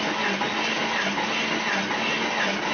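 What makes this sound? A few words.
engine cranking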